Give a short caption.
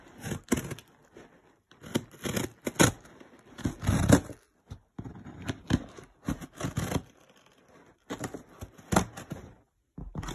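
Packing tape on a cardboard parcel being slit and torn open, with scraping, tearing and rustling of the cardboard in fits and starts and short pauses between.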